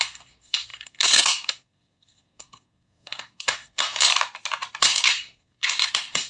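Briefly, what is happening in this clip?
Shotgun shells being pulled from belt caddies and pushed one after another into a shotgun's magazine tube: bursts of sharp metallic and plastic clicking, with short pauses between groups.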